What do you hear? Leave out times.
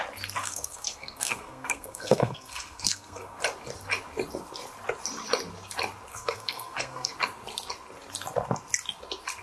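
Close-up eating sounds of squid ink spaghetti: wet chewing and lip-smacking.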